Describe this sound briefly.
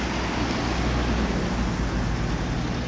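Street traffic beside a tram line: steady road noise with a vehicle engine running low and even.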